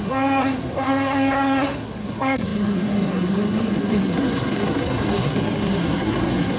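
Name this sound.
truck horn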